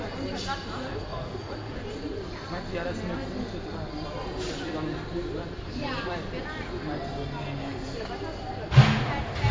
Eingangshalle zu einem Kino Center, Hintergrundsmuzak, Werbeankündigungen, Warteschlange an der Kasse, Ticket- Kommunikationen
soundmap nrw: social ambiences/ listen to the people - in & outdoor nearfield recordings
24 January 2009, ~17:00